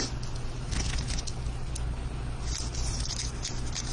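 Trading cards being handled in the hands: a scatter of light clicks and rustles, the sharpest just after the start and a cluster near the end, over a steady low hum.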